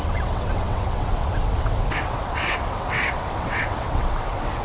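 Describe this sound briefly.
Waterfowl calling.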